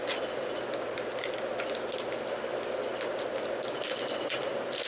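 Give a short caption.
A pack of trading cards being torn open and its wrapper and cards handled: scattered crinkles, tears and clicks.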